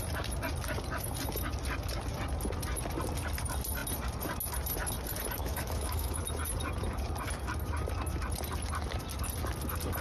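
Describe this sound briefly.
Dog making repeated short sounds, over a steady low rumble.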